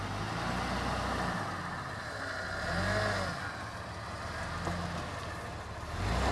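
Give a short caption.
Lifted Jeep Cherokee XJ's 4.0-litre inline-six running under load while crawling over a log and rocks.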